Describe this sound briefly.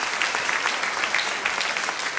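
Audience applauding after a choral piece ends.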